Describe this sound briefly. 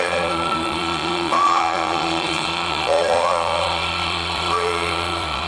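Marching band playing a slow, soft passage.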